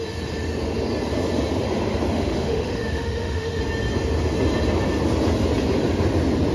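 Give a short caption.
Freight train's covered hoppers and tank cars rolling past at close range: a steady heavy rumble of wheels on rail, with a thin wheel squeal held over it.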